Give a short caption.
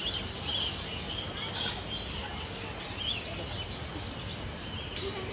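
A steady, even rushing noise.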